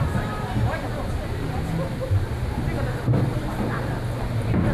Mengjia Longshan Temple, Taipei City - chanting
walking around in the Temple, hundreds of old woman are sitting in the temple chanting together, Sony PCM D50 + Soundman OKM II
萬華區 (Wanhua District), 台北市 (Taipei City), 中華民國, 25 May 2013, ~09:00